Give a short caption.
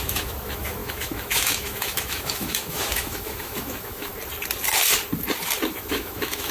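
Raw lettuce leaves being bitten and chewed, with scattered crisp crunches and a few louder ones now and then.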